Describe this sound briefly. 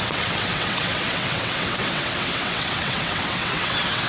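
Steady, even hiss of outdoor background noise.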